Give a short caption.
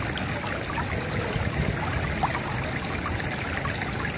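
Shallow, rocky creek flowing and trickling over stones and a riffle, a steady babble of running water.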